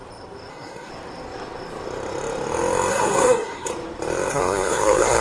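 Street traffic noise: a vehicle engine comes close, its wavering drone growing louder through the second half.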